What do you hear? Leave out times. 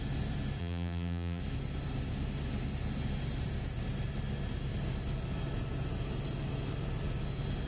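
Helicopter in steady forward flight, heard from inside the cabin: a loud, unbroken engine and rotor drone with a strong low hum and a thin high whine.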